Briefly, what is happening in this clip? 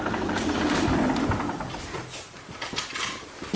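Footsteps and shuffling of several people moving through a house.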